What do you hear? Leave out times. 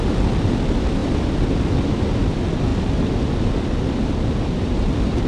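Steady rush of wind buffeting the camera microphone on a moving Suzuki Bandit motorcycle, with engine and road noise underneath.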